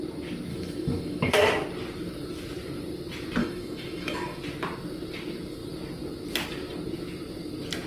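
Kitchen knife clicking and scraping on a granite countertop as skin and fat are trimmed off raw chicken thighs, with one loud ringing clatter about one and a half seconds in and a few lighter clicks after it. A steady low hum runs underneath.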